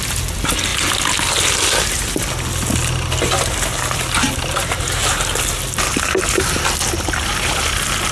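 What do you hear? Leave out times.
Hands mixing a large batch of oily, chilli-coated cut mango pickle in a big metal vessel: a steady wet squelching and sloshing, with scattered short sharp knocks.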